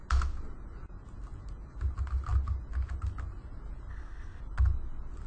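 Computer keyboard typing: a few scattered keystrokes, then a quicker run of keystrokes from about one and a half to nearly three and a half seconds in, and one louder single keystroke about four and a half seconds in.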